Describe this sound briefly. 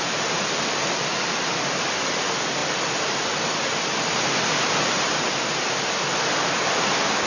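Rushing water of a rainforest waterfall and a small cascade pouring over rock.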